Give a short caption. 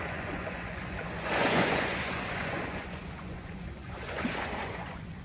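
Small waves of a calm Mediterranean sea lapping and washing up over a pebble-and-sand shore.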